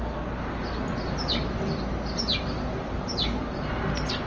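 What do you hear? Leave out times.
Small birds chirping: a dozen or so short, sharp chirps, each falling quickly in pitch, over a steady low outdoor rumble.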